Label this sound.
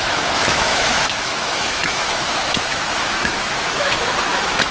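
footsteps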